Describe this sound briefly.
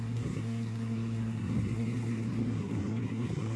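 Diesel semi-truck engine, 20,000 lb local class, running hard at steady revs while pulling a weight-transfer sled.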